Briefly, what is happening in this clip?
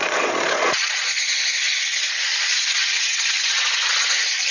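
Electric hand mixer running at full speed, its beaters whirring through runny pancake batter in a plastic bowl, loud and steady.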